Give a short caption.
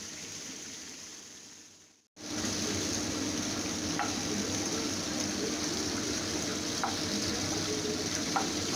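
Shrimp frying in hot mustard oil in a nonstick pan: a steady sizzle with scattered small pops of spattering oil.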